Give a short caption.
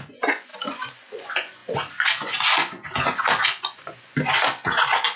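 Cardboard hobby box of hockey card packs being opened by hand and the wrapped packs lifted out: a run of short, irregular rustles, scrapes and crinkles of cardboard and pack wrappers.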